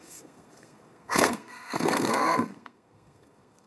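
Powered ratchet with an 11 mm socket spinning out the brake-line union bolt from the brake caliper, in a short run of about a second and a half, starting sharply and then running steadily.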